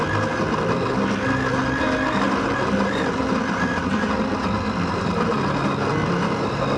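Countertop electric blender running steadily at full speed, its motor puréeing a jug of fresh tomatoes blended without water.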